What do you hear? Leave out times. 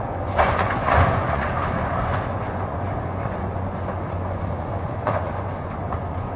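Komatsu hydraulic excavator's diesel engine running with a steady low hum while it tears down a brick house. The crash and clatter of breaking wood, brick and roofing comes in several bursts.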